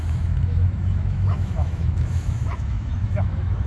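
A dog barking: several short, separate barks at irregular intervals, over a steady low rumble.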